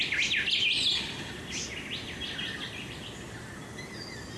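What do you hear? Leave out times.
Several wild birds calling and chirping.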